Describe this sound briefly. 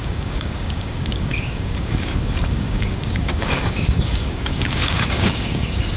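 Steady high-pitched insect drone from the woods, with a wood campfire crackling and giving a few sharp snaps.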